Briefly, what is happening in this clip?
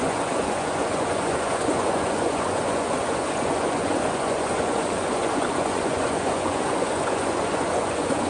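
A rocky stream flowing steadily, water rushing and splashing over and between stones.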